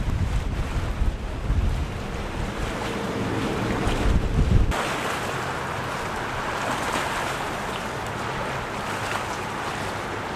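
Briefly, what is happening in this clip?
Outboard engines of a passing center-console catamaran running at cruising speed, a steady low hum under the wash of water and wind on the microphone.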